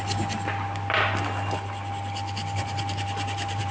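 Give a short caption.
Coloured pencil scratching lightly on paper in quick repeated strokes as a drawing is coloured in, over a steady low hum.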